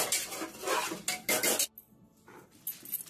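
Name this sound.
grinding stone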